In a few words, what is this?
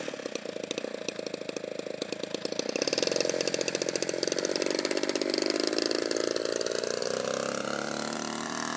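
model airplane engine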